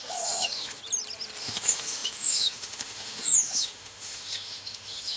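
Many short, high-pitched chirps, each falling in pitch, scattered irregularly over a faint outdoor background.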